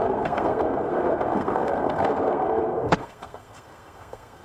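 Small wheels rolling over a tiled floor, a steady rolling noise that stops with a sharp knock about three seconds in, leaving a quiet steady background hum.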